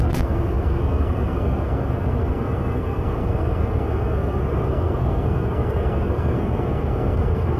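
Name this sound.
truck cab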